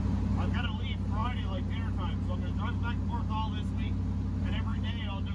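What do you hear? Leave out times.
Inside the cab of a moving 1957 Chevy pickup, its twin-turbo destroked 6-litre V8 drones steadily, with a man talking intermittently over it.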